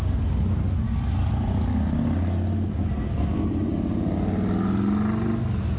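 A car engine running with a low, steady rumble, its pitch rising as it revs about four seconds in.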